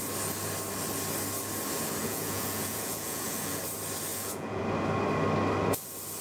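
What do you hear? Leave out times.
Spray gun hissing as it lays clear coat onto a distressed, powder-glazed wood cabinet panel, in passes with short breaks where the trigger is let off. A steady low hum runs underneath.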